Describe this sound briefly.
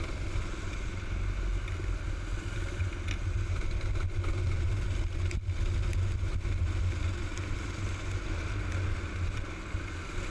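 Honda box-stock racing kart's small single-cylinder engine running hard at race speed, heard onboard, with heavy wind rumble on the microphone and other karts' engines close around it. The engine note rises and falls gently through corners, with a couple of sharp clicks.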